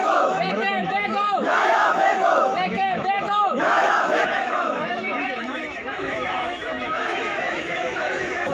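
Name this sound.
crowd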